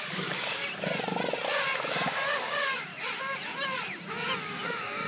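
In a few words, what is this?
elephant seal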